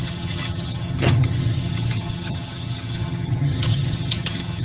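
A steady low machine drone from work being done up above, swelling and rising slightly in pitch twice, with one sharp click about a second in.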